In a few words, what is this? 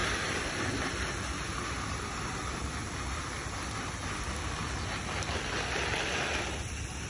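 hose spray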